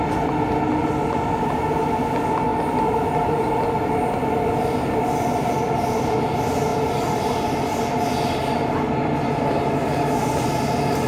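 Inside a subway car while it runs: a steady rumble of wheels on the track with a steady whine of several tones over it.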